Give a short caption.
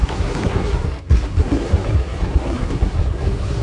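Wind buffeting the microphone on a dog sled running downhill, with the rumble and hiss of the sled runners over snow.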